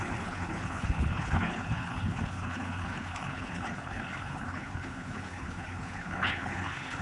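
Kubota RT-120 single-cylinder diesel engine running steadily on a rice-collecting tractor, a low even hum. A few low thumps come about a second in.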